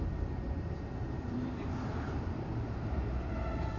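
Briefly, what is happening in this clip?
Tatra KT4D tram running along the track, heard inside the passenger cabin: a steady low rumble of the car on the rails.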